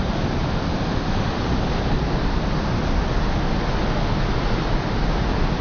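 Wind buffeting the microphone over a steady wash of ocean surf, with no single wave standing out.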